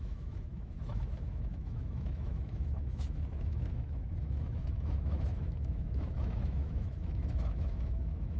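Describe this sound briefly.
Steady low road rumble inside a Tesla Cybertruck's cabin as it drives a dirt trail, with no engine note since the truck is electric. Scattered short ticks and knocks from gravel and bumps.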